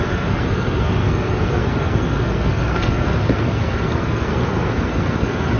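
Steady low rumble of outdoor background noise with no distinct events, apart from one faint tick about three seconds in.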